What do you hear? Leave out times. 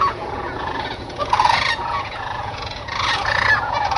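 A large flock of sandhill cranes calling: many overlapping calls in a continuous chorus.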